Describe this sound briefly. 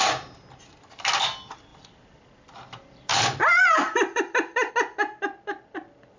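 Plastic teeth of a toy bulldog biting game clicking several times as they are pressed.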